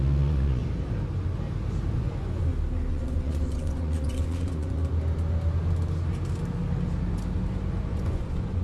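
Scania N230UD double-decker bus's diesel engine running as the bus drives along, heard from inside the upper deck. A rising whine comes in midway as it gathers speed, and there are light rattles from the bodywork.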